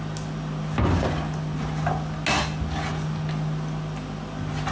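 Two sharp knocks of kitchenware, about a second in and again a second and a half later, over a steady low hum.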